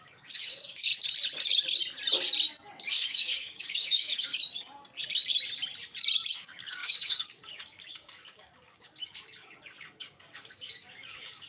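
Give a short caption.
Lutino Fischer's lovebirds calling in short, high-pitched chirps and squawks.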